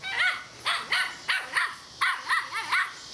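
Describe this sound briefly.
Seven-week-old toy schnauzer puppies yapping in play, in quick runs of high-pitched barks with short pauses between runs.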